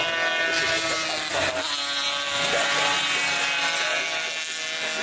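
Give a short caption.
Several classic Grand Prix racing motorcycles passing through a corner one after another, their engines overlapping, each pitch rising and falling as the bikes go by and accelerate out.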